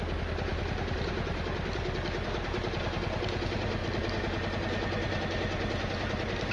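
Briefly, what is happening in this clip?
Vintage tractor engines running steadily as the tractors drive slowly past, with a strong low engine beat.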